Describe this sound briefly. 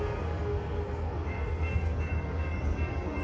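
CSX diesel freight train approaching, its locomotive engines rumbling low throughout.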